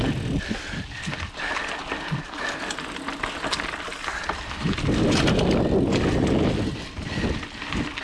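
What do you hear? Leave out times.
Specialized Rockhopper 29er mountain bike riding a dirt trail, heard through a GoPro's microphone: tyre noise, clicks and rattles of the bike over the ground, and wind buffeting the microphone.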